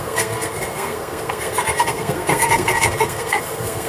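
Bench chisel paring the end grain of oak dovetail pins by hand, a run of light scrapes and small clicks that gets busier and sharper about halfway through. It is trimming a pin that is too tight for the joint to fit.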